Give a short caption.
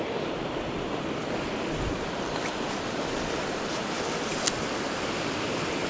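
Mountain stream rushing steadily.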